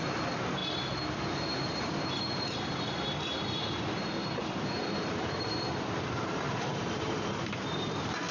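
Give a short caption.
Street traffic noise with vehicle horns sounding several times.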